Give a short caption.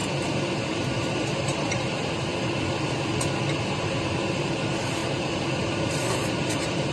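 Steady background hiss and hum. A few faint clicks and small eating noises from chopsticks working noodles in a bowl are heard over it.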